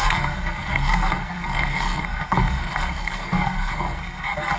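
Canoe paddles splashing and water rushing along the hulls, in surges about once a second, with a steady low wind rumble on the microphone. One sharp knock comes about two and a half seconds in.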